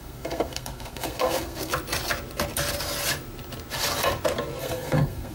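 A 5.25-inch floppy disk sliding into a Commodore 2031 disk drive's slot, its sleeve rubbing and scraping against the slot. About four seconds in come sharp clicks as the drive door lever is turned shut.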